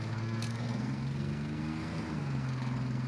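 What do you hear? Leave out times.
1994 Chevrolet S-10 Blazer's 4.3-litre V6 pulling hard under acceleration, heard from inside the cab over road and wind noise that grow louder with speed.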